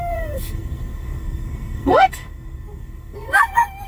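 A small dog howling and 'talking': a short call that slides down in pitch, a rising whoop about two seconds in, then a couple of quick louder yelps near the end that run into a long call sliding down in pitch.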